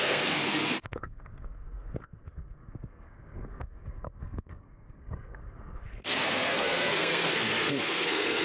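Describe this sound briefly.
Wind and water hiss on a handheld action camera's microphone.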